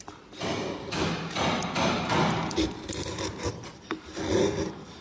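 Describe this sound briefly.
Hand knife shaving a wooden clog.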